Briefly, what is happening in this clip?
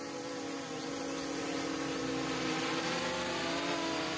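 Quadcopter's four 930 kV brushless motors and 10-inch propellers whining as it comes in to land, pitch shifting with the throttle and louder as it gets closer.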